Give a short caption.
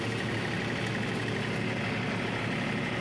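John Deere compact tractor's diesel engine running steadily while bush hogging, a constant low drone with no change in speed.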